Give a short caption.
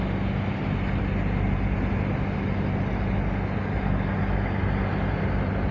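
Road traffic noise with a steady low engine hum underneath.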